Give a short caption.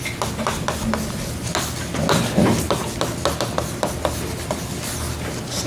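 Chalk writing on a chalkboard: a run of sharp taps and short scratchy strokes as letters are written out by hand.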